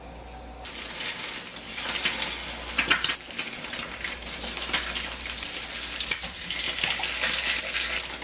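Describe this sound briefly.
Meat patties and eggs sizzling and crackling in an oiled non-stick frying pan.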